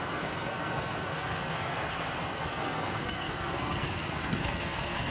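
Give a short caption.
1959 Ford Fairlane 500 Galaxie Skyliner's 332 cubic-inch V8 running steadily at low speed as the car rolls slowly forward.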